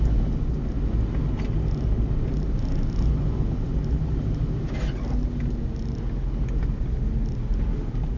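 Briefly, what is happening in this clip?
Jeep Grand Cherokee ZJ driving slowly along a bumpy dirt track, heard from inside the cabin: a steady low engine and drivetrain rumble, with a few sharp clicks and rattles as the body jolts over bumps.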